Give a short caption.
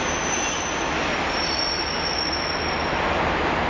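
Class 150 Sprinter and Class 143 Pacer diesel multiple units, coupled together, running along the platform and pulling away: steady engine and wheel-on-rail noise.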